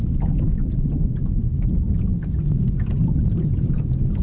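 Strong wind buffeting the microphone, a loud steady low rumble, with scattered small ticks and splashes over it.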